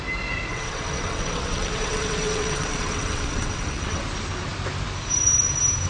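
Road traffic noise: a motor vehicle running steadily with a low rumble.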